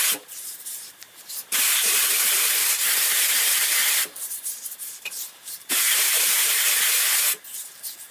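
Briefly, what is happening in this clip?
Dry, dust-coated hands rubbing and brushing over a drying mud ball: a hiss of skin and fine dust on the hardened soil surface in four long strokes with short pauses between. This is the dusting stage that begins the polish of a hikaru dorodango.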